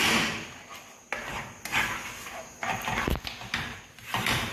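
A spoon stirring thick tomato sauce in a frying pan, scraping against the pan in several short strokes, with one sharp knock about three seconds in.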